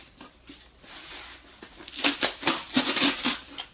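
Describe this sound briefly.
Corrugated cardboard book mailer being torn open by hand along its pull tear strip.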